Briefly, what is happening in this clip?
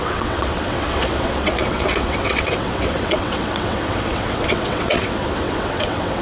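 Light, irregular clicks and taps as multimeter test probes and their leads are handled and touched onto the components of a small circuit board.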